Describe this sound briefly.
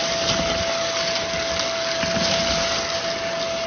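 Vacuum cleaner running with a steady whine while its hose wand sucks up a pile of crushed hard debris. The bits crackle and rattle up the tube.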